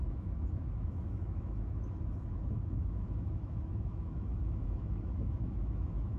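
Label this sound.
truck horn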